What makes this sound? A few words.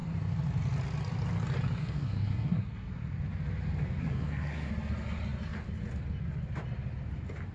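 gas engine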